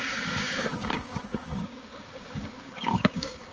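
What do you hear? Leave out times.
Spotted hyenas and white-backed vultures squabbling over a giraffe carcass.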